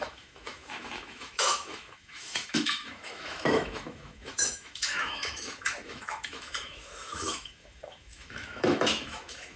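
Tableware at a meal: scattered clinks and knocks of metal chopsticks, ceramic mugs and plates, with sharper knocks about one and a half, three and a half and eight and a half seconds in.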